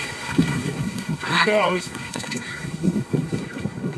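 Water splashing and sloshing as a Black Mouth Cur paddles out into a lake and a person wades through the shallows. A short, high vocal cry comes about one and a half seconds in.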